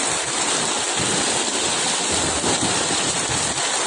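Dense, steady splashing of a mass of fish thrashing at the water surface, crowded together in a net being drawn tight at harvest.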